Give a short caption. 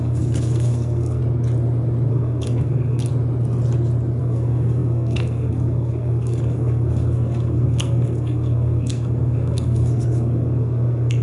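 A person eating broasted chicken close to the microphone: irregular crunchy bites and wet chewing clicks, over a steady low hum.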